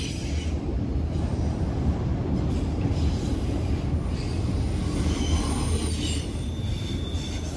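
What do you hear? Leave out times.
Freight autorack cars rolling past close by, with a steady rumble of steel wheels on the rail and high-pitched wheel squeal that comes and goes.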